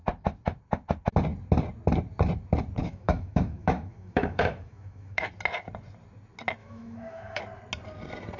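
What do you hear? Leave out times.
Black peppercorns pounded with a wooden pestle in a mortar.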